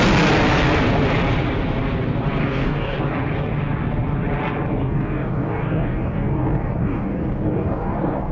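Surface-to-air missile's rocket motor just after launch: a loud rushing blast that eases over the first second or two into a steady rumble as the missile climbs away.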